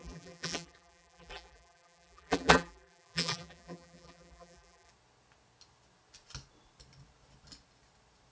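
Carbon fiber frame plates and arm clicking, knocking and scraping against each other in irregular bursts as the arm is worked into its slot between the plates; the loudest knock comes about two seconds in.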